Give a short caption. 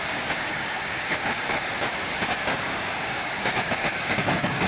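A bang fai, a large homemade festival rocket, firing its motor on the launch tower with a loud, steady rushing hiss.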